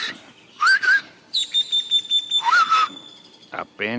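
Birds chirping: several loud, short calls that rise and fall in pitch, one at the start, a quick pair about a second in and another near three seconds, with a thin, high, steady trill running through the middle.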